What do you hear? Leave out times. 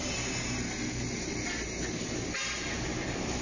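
Heavy diesel cargo trucks passing close by: a steady low engine drone with tyre and road noise.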